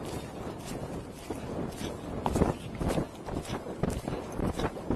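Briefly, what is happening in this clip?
Arabian horse moving fast on grass, its hoofbeats thudding on the turf, with heavy wind buffeting the rider's camera microphone throughout.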